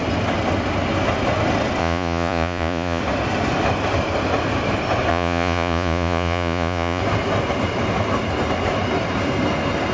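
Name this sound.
freight train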